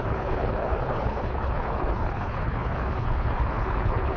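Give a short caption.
Distant jet airliner noise from an Air Dolomiti Embraer E195 landing, a steady whooshing roar with a few faint held engine tones over a constant low rumble.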